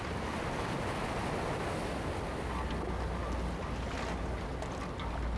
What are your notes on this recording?
Small port, Traffic Sound, Sound tide, Zoom H2n MS +XY